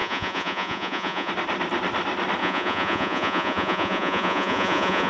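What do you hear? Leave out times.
LBSCR Terrier 0-6-0T steam tank locomotive working a short train as it approaches.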